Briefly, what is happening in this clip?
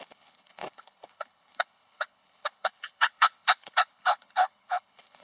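Wild turkey calling at close range.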